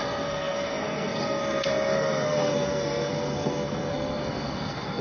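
A steady, slightly wavering motor drone that fades out about four and a half seconds in, with sharp clicks at the start and about one and a half seconds in.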